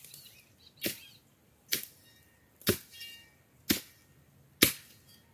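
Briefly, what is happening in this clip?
Machete chopping into dry brush and weeds near the ground.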